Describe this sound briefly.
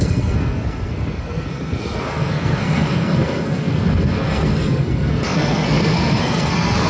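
Jet engines of Blue Angels F/A-18 Super Hornets running as the jets roll and taxi: a steady rushing noise with a high whine that slowly falls in pitch.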